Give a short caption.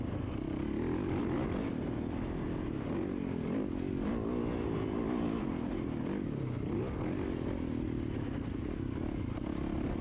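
Yamaha dirt bike engine running under load on a trail ride, its revs rising and falling with the throttle.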